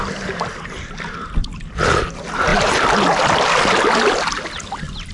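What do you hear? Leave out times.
River water lapping and sloshing around a swimmer's head at the surface, with a few small splashes.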